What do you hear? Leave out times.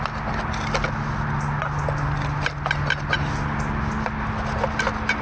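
Metal knife and fork clinking and scraping against an enamel bowl while cutting food.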